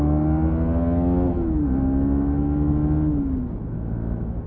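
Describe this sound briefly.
Bajaj Pulsar NS200 FI's single-cylinder engine pulling uphill under acceleration.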